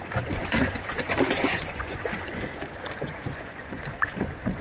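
Water splashing and lapping against the side of a small boat, with scattered small knocks and one sharp click about three-quarters of a second in.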